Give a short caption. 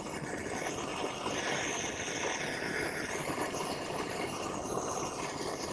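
Gas torch burner running steadily, its flame hissing into a frying pan of aluminium scrap as the metal melts.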